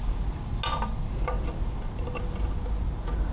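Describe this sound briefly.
Scattered light metal clicks and taps as a camshaft is slid into a small single-cylinder engine's crankcase and its gear meshed with the crankshaft gear.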